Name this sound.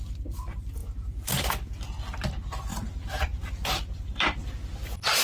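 cordless drill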